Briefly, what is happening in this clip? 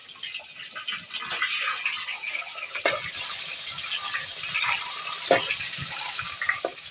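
Peeled boiled eggs frying in hot oil in a wok, a steady crackling sizzle.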